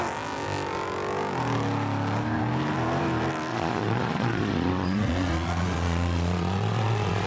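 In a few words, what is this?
race car engine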